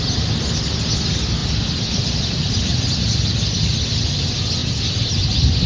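A big flock of sparrows chirping all at once in a tree as they gather to roost at dusk: a dense, unbroken chatter of many overlapping high chirps. A steady low rumble runs underneath.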